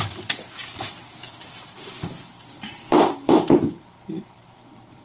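Light scattered taps and clicks, then a quick run of three or four loud knocks about three seconds in, from a metal snake hook and the snake knocking against a glass-fronted enclosure as the snake is lifted out.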